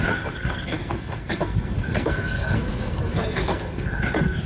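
Passenger coach wheels rolling slowly over the track, clacking irregularly over rail joints and points. A thin wheel squeal comes and goes, and the knocking is loudest near the end.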